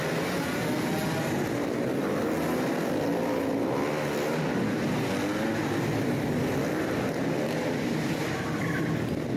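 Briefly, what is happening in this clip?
A pack of dirt-track racing motorcycles lapping a tight indoor flat track, several engines overlapping and revving up and down without a break, inside a large arched hall.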